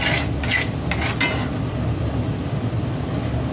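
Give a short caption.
A metal serving spoon scraping and clinking against a stainless steel pot and ceramic plates while scooping mashed potatoes and gravy, over a steady low hum.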